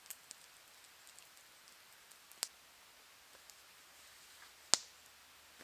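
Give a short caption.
Log campfire crackling: scattered sharp snaps and pops at irregular intervals over a faint hiss.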